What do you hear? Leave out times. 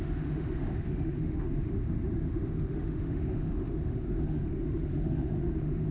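Steady low wind rumble on a bicycle-mounted action camera's microphone while riding, with several cars overtaking close by, their tyres hissing as each swells up and passes, most of them in the first two thirds.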